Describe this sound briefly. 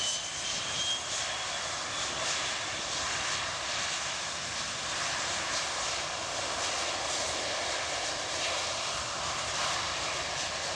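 Boeing 727-200 freighter's three JT8D turbofans spooling up to takeoff power.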